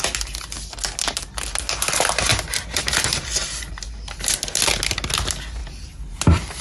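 Clear protective plastic film being peeled off the aluminium back of a new iPad Pro, crackling and crinkling in irregular bursts, with one sharper tick about six and a half seconds in.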